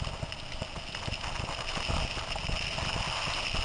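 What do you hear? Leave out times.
Mountain bike rattling and clattering over a rough dirt trail.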